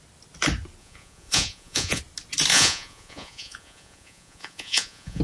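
Brushed-steel vinyl wrap film crinkling and crackling as it is handled and stretched around a trim corner: a series of short, separate crackles with quiet gaps between them.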